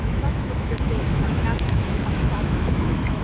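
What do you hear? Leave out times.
Wind rumbling on the microphone, a steady low buffeting.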